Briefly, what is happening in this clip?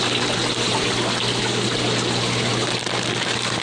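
Steady trickling and pouring of water from the store's aquarium systems over a low steady hum.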